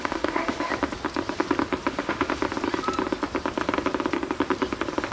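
Fireworks display: a rapid, even crackle of many small pops from a barrage of fireworks.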